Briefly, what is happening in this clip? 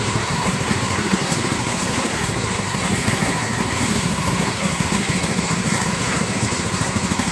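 The V-twin Briggs & Stratton engine of an Ariens riding lawn mower runs steadily, freshly filled with new oil and a new oil filter.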